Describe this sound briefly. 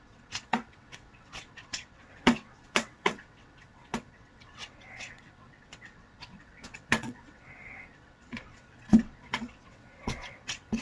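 Scattered sharp taps and clicks, irregular and some in quick pairs, from a kitten batting at a feather teaser toy and pawing at a cardboard cat scratcher and box.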